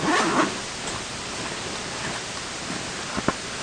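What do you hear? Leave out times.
A steady hiss of background noise that changes character abruptly a few times. Over it come rustling and several sharp knocks as bags and camping gear are handled.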